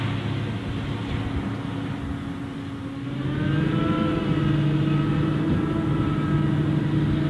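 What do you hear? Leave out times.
John Deere 8500i self-propelled forage harvester running under load while chopping maize, together with the tractor hauling the silage wagon alongside: a steady, loud engine drone.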